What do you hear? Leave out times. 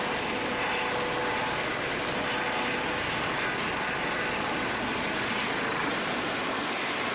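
Airbus Helicopters H135's twin turbine engines and main rotor running steadily as it comes down from a low hover and turns at idle on the ground.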